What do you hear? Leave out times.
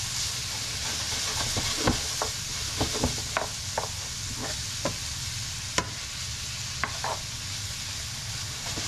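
Chicken pieces and chopped green onions sizzling in a nonstick skillet, with a spoon scraping and knocking against the pan as they are stirred.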